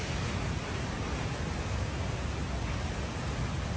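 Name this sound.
flood water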